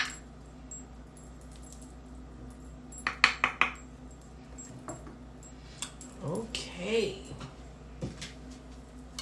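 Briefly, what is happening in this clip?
A wooden spoon knocking and scraping against a cooking pot and dish as rice is dished up, in several short bursts of rapid taps.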